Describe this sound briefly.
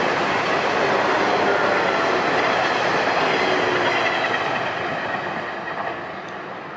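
A 12-car TRA EMU300 electric multiple unit running past on the main line.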